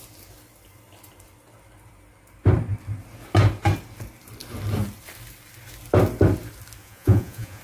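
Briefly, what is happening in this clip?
Frying pan and cookware clattering on the stovetop as an omelette is turned over in the pan.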